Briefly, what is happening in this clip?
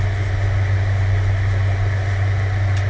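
Steady low mechanical drone of a kitchen fan running.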